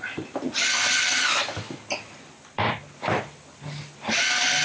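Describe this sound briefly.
Small cordless electric screwdriver whirring in runs as it turns screws in the theater seat's back panel.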